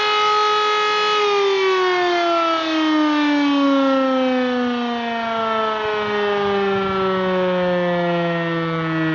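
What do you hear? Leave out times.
E57 electro-mechanical rotary siren sounding a test alarm. Its falling tone winds down.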